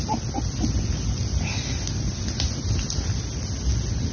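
Small open wood fire burning with a few sharp crackles and pops over a low steady background. A short run of repeated sounds fades out within the first second.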